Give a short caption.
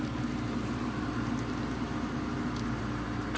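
JCB 3DX backhoe loader's diesel engine running steadily under load as the backhoe digs and swings soil, with a few sharp knocks from the bucket and stones.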